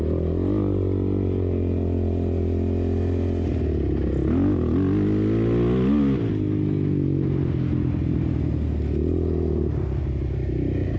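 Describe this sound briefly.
Sport quad's single-cylinder four-stroke engine running hard on a trail ride, revving up and dropping back again and again as the throttle is worked and gears are shifted, heard from on board.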